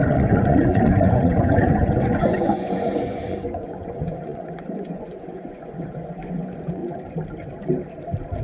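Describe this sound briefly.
Scuba breathing heard underwater through a regulator.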